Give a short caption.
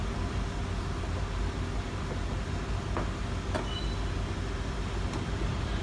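Steady background hum, with a few faint clicks and taps as a replacement key lock cylinder is handled and fitted into a car's door handle.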